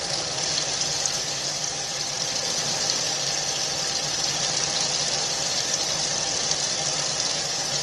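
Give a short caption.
Whirlpool top-load washing machine filling.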